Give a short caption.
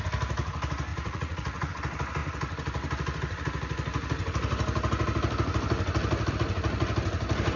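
Predator 212 single-cylinder four-stroke engine on a Coleman mini bike being pull-started: a few rough pulls on the recoil starter.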